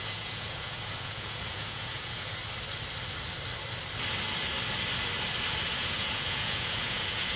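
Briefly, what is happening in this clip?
Case IH 8250 combine running as it harvests corn: a steady, heavy engine drone with the noise of its working machinery.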